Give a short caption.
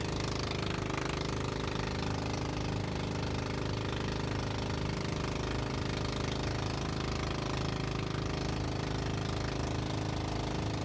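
Engine of a motorized bangka (Philippine outrigger boat) running steadily under way: a loud, even, knocking drone.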